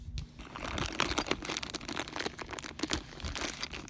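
Clear plastic bag crinkling as it is handled, with the old vacuum tubes and a projector lamp inside it. There is a sharp click about half a second in.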